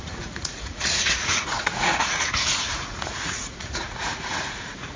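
Paper page of a picture book being turned: a soft rustle that starts about a second in and lasts about two and a half seconds, with a few light clicks.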